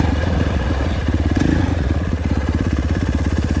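KTM four-stroke motocross bike engine running under light throttle, then easing off to a slow, lumpy low-rev beat about halfway through as the bike rolls to a stop.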